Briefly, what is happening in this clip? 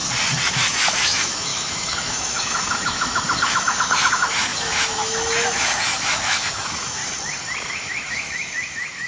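Rainforest ambience: bird calls over a steady high-pitched insect drone.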